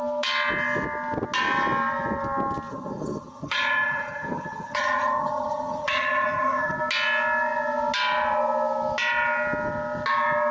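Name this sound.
temple bell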